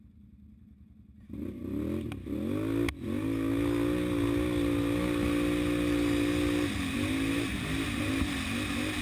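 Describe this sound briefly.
Can-Am quad's engine, heard close up from on board.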